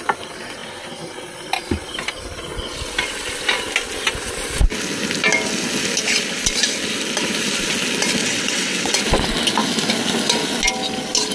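Chopped red onions frying in hot oil in an aluminium wok, the sizzle growing louder about two and a half seconds in, while a metal spatula stirs them with repeated scraping clicks against the pan.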